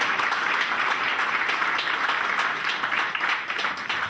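Audience applauding, a dense steady clapping that begins to thin out into fewer, separate claps near the end.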